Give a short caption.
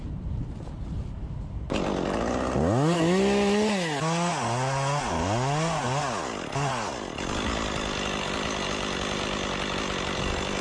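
Stihl two-stroke chainsaw running at full throttle through a cut, its pitch dipping and recovering as the chain bites into the wood.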